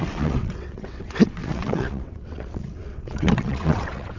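Fishing kayak being pushed off a muddy bank into a pond: the hull scrapes and knocks in several irregular pushes as it slides into the water.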